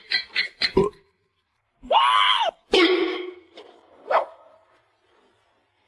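A dog vocalizing: a drawn-out call that rises and falls about two seconds in, then a shorter, lower one and a brief yelp-like burst, after a few short sounds in the first second.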